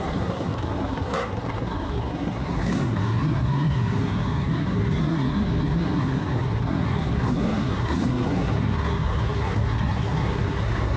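Old Scania truck's diesel engine running with a steady, loud low drone, its sound likened to a plane. A few brief sharp knocks cut through it, one about one and a half seconds in and others later.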